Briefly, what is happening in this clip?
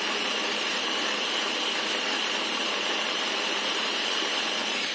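Small electric mini chopper with a push-down top running steadily with a whine, chopping onions for a spice paste.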